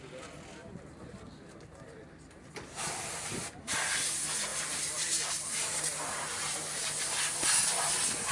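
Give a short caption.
A pressurised jet hissing loudly.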